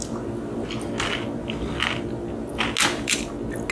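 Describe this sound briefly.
Metal spoon cracking through the caramelized sugar crust of a crème brûlée in a ceramic ramekin.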